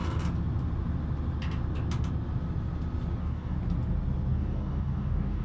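Standby generator engine running steadily: a low, even drone while the plant is on generator power during a mains outage. Two faint clicks come about one and a half seconds in.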